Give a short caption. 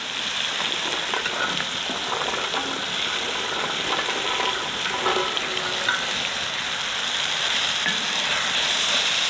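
Garlic scapes, with tomato and pieces of beef, sizzling as they fry in a cast-iron skillet, with a spatula stirring them and clicking against the pan now and then.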